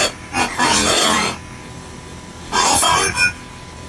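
A faint, breathy voice says short "bye-bye" syllables in three brief bursts, answering a spoken prompt and repeated back by the computer's echo audio feedback.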